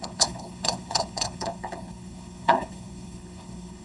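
Small irregular clicks and taps of lab glassware and a plastic syringe being handled on a benchtop: a quick run of light knocks through the first two seconds, then one more a little before three seconds.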